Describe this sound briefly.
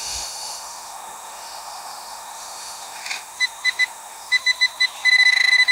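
Handheld metal-detecting pinpointer beeping in fast, even pulses as it is worked over a dug soil plug.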